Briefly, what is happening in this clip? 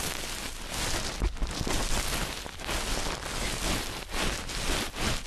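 Close-miked ASMR scratching and tapping on the microphone.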